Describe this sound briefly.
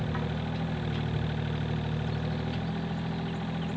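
Komatsu mini excavator's diesel engine running steadily while the hydraulic boom raises the reversed bucket and lowers it again.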